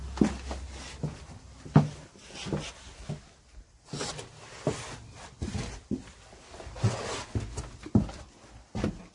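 Irregular footsteps and scuffs on a littered floor, with a few sharper knocks, the loudest about one and a half seconds in.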